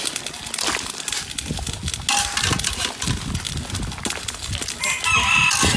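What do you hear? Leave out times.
Metal spatula knocking and scraping against a steel wok of simmering braised pork.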